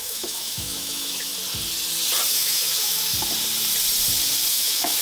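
Butter sizzling as it melts on the hot cast-iron griddle plate of a Weber Q1200 gas grill. The sizzle builds steadily louder, with a few faint clicks.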